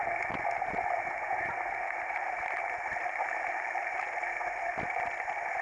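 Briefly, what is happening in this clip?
Heavy rain and wind on a bike-mounted camera while a mountain bike rolls along a wet dirt track: a steady hiss with scattered sharp clicks.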